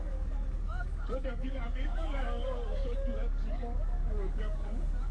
Yaba Lagos - Lagos by Bus(Obalende) with Fuji soundtrack (LagosSoundscape)